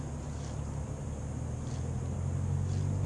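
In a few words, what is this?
motorboat engine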